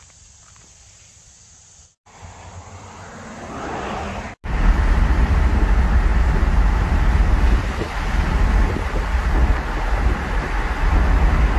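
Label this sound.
pickup truck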